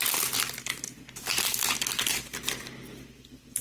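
Toy packaging crinkled and handled in two bursts as a small figure is unwrapped, followed by a short click near the end.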